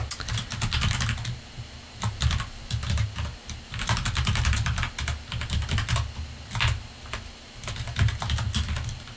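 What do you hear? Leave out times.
Typing on a computer keyboard: bursts of quick keystrokes with short pauses between them.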